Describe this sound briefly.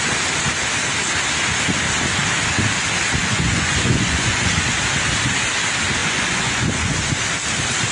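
Typhoon wind and heavy rain: a steady hiss of rain.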